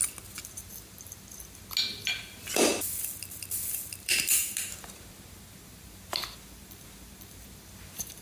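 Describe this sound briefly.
Small plastic pots of slime add-ins being handled: lids clicking open, containers tapping against a glass bowl, and beads and sprinkles rattling as they are tipped out. It comes as a string of separate clicks, taps and short rattles with quiet gaps between them.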